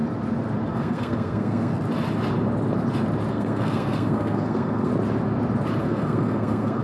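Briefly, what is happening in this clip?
Inside a moving bus: the engine and drivetrain run with a steady low hum and road noise.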